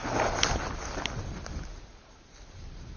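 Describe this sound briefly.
Footsteps and clothing brushing through dense dry grass and bare bushes: two long stretches of rustling with a few sharp twig snaps.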